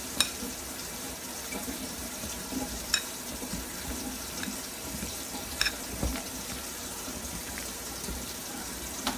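Thick potato and water chestnut flour pakora batter being mixed by hand in a bowl: steady wet squishing, with four short clicks against the bowl.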